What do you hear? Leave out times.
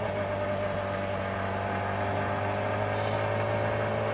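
Yamaha R6's 600 cc inline-four engine running under way, heard from the rider's seat.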